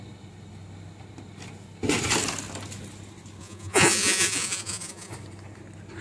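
Two sudden crunching crashes about two seconds apart, the second the louder: a cat scrambling down off a frost-covered car as icy snow breaks loose and scrapes on the metal. A low steady hum runs underneath.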